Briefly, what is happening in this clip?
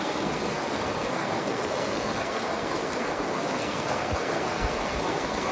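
A fast, shallow river rushing over stones.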